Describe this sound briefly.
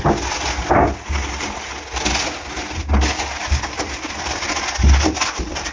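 A wet, soapy sponge scrubbing glass and tile: irregular rubbing strokes.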